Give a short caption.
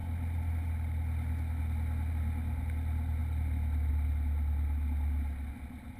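Light single-engine airplane's piston engine and propeller running at taxi power, heard from inside the cockpit.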